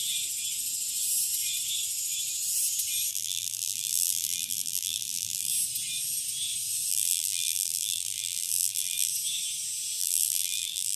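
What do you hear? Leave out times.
Summer chorus of many insects in a forest: a dense, steady high-pitched buzzing with a quick pulsing trill running through it.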